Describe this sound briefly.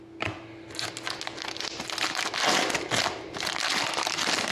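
A few sharp flicks as trading cards are slid one by one off a stack.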